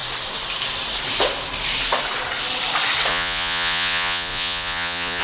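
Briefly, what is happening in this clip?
Pressure washer water jet hissing steadily as it sprays across a soaked rug, with a few short clicks.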